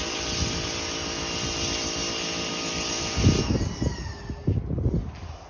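A motor running steadily at one unchanging pitch, then stopping abruptly about three and a half seconds in, with low thumps and rumble underneath.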